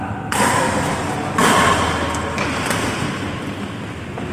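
Badminton rackets striking the shuttlecock in a singles rally: two sharp hits, about half a second in and again a second later, the second the louder, each echoing briefly around a large sports hall.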